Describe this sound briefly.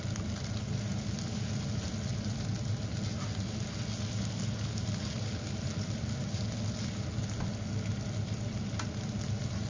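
Egg fried rice sizzling in a frying pan as it is stirred and turned with a nylon turner, with a few light scrapes and taps of the turner on the pan, over a steady low hum.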